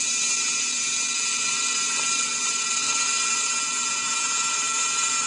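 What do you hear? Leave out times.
AC TIG welding arc running on an aluminium chainsaw cylinder with 4043 filler rod, at a 150 Hz AC frequency: a steady, high-pitched electric buzz.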